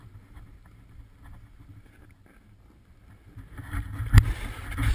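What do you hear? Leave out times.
Wind buffeting the microphone of a body-mounted action camera while touring skis run and scrape over snow, an uneven rumbling hiss.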